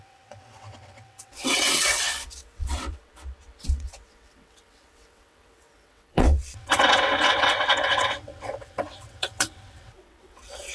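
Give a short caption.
Rubbing and handling noises with a few knocks as masking tape is pressed along a steel knife blade.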